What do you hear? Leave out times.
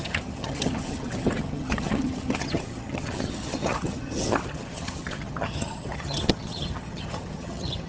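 Footsteps on snow and ice, an uneven run of steps by someone walking, with a faint steady low hum underneath.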